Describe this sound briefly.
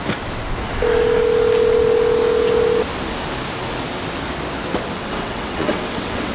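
Telephone ringback tone of an outgoing call on speaker.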